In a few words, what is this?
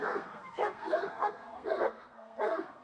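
dog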